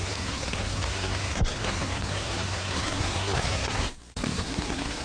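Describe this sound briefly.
Surface noise of an old film soundtrack: steady hiss and crackle over a low hum.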